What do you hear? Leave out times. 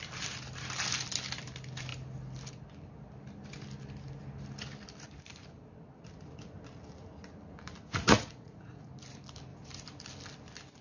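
A knife cutting through hard sesame-and-peanut brittle on a parchment-lined plastic cutting board.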